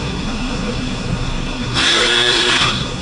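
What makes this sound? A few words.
horn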